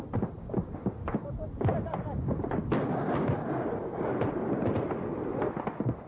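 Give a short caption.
Battlefield gunfire: a dense, continuous stream of rifle and machine-gun shots mixed with heavier artillery booms, with sharper individual cracks standing out at intervals.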